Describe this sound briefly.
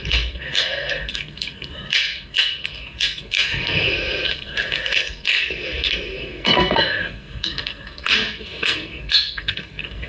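Crab shell cracking and snapping under the fingers, dozens of short sharp cracks as a whole crab is broken apart by hand: the top shell pried off and the legs twisted from the body.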